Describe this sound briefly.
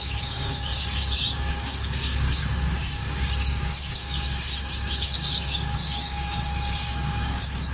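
A group of lovebirds chattering in a cage: constant, overlapping high chirps with no pause, over a faint steady hum.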